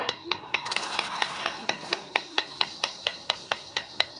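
Steady rhythmic clicking, about five even clicks a second, with a faint low tone under it.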